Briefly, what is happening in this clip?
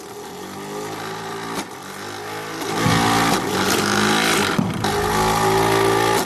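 Electric flywheel shooter whining as it spins up.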